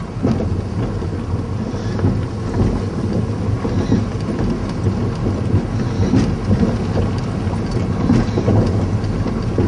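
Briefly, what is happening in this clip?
Moving car's road and wind noise heard from inside the vehicle.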